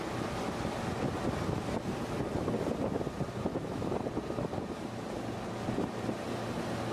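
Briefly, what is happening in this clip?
Wind buffeting the microphone over a steady droning hum, with a few scattered knocks.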